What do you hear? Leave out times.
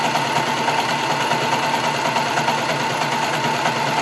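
An overlocker (serger) stitches a seam.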